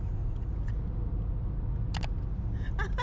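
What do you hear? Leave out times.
Steady low rumble of a car driving, heard from inside the cabin: engine and road noise.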